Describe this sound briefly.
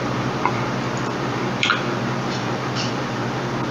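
A few faint, scattered computer mouse clicks over a low, steady background hum.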